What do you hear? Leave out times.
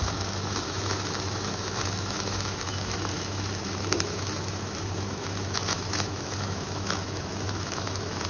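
Paneer tikka skewers sizzling and crackling as they char directly over a gas burner's flame on a wire-mesh roaster, with scattered small crackles over a steady hiss.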